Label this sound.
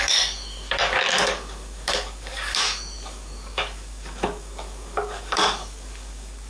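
milling arbor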